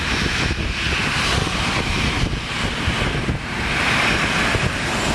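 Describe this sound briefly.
Airliner jet engines running on the ground.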